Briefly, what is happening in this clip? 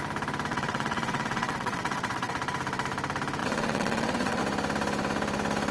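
Small single-cylinder lawnmower engine running steadily on WD-40 fuel, a rapid even firing note; its tone shifts abruptly a few times.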